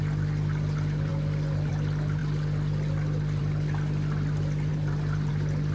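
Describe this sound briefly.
Water splashing and trickling steadily into a garden fish pond, over a steady low hum.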